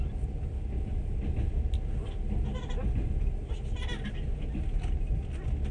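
Train running along the track, heard from on board: a steady low rumble of wheels and carriage. Brief faint higher warbling sounds come near the start and again about three and a half seconds in.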